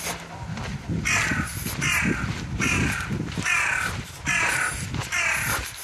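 A crow cawing: about seven calls in a row, a little under a second apart, starting about one and a half seconds in.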